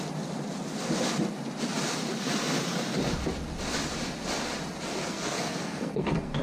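Thin plastic shopping bag crinkling and rustling in repeated bursts as it is wrapped and twisted around a gutted fish, with a couple of light knocks near the end.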